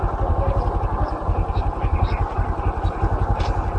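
A small engine idling with a steady, rapid low throb.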